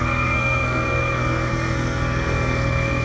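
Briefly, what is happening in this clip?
Takeuchi TR260 tandem roller's Deutz diesel engine running steadily.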